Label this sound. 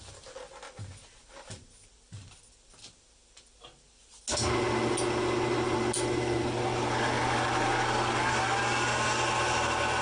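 wood lathe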